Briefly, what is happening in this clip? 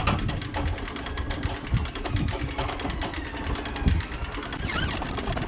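Genie hand-cranked material lifts being wound up to raise a steel RSJ beam, their winches clicking rapidly as they turn.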